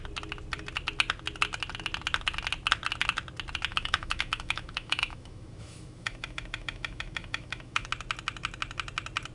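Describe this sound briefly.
Fast typing on a custom Bakeneko60 60% mechanical keyboard: Designer Studio Graphite Gold factory-lubed linear switches on an FR4 plate, Domikey ABS keycaps, cast aluminum case with polyfill dampening.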